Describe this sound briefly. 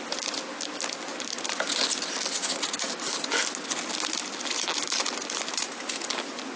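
Rigid plastic photo card sleeves being handled: faint, scattered crinkles, rustles and small ticks as the adhesive seal strips are peeled and the sleeved cards are squeezed into plastic binder pocket pages.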